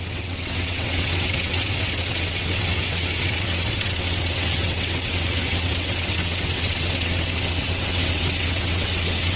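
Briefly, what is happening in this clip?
Dual-torch automatic orbital pipeline welding machine arc-welding a pipe joint: a steady hiss from the welding arc over a low hum.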